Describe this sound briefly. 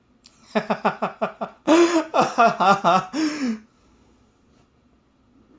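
A man laughing.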